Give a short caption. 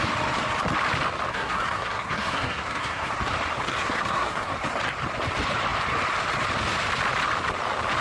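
Express train coaches running at speed, heard from the open coach door: a steady rush of wind and wheel-on-rail noise with irregular clacks from the wheels over the track.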